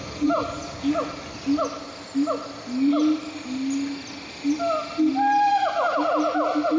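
A series of short hooting animal calls, about two a second, some sliding down in pitch, with a faster run of overlapping calls near the end.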